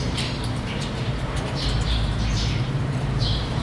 Birds singing, Wind, Small villages
Zoom H2n MS+XY